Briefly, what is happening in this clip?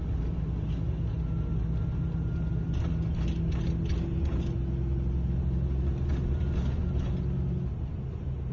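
Steady engine and tyre rumble heard from inside a moving vehicle on a highway.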